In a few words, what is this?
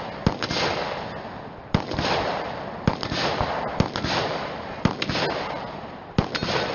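rifle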